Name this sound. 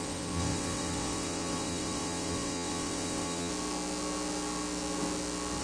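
hum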